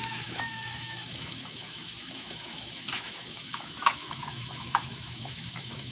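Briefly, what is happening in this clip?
Onions, garlic and vegetables sizzling in oil in a frying pan.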